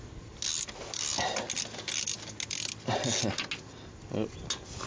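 Socket ratchet clicking in short spurts while turning out a 15 mm starter mounting bolt, with scattered metal clicks and clinks.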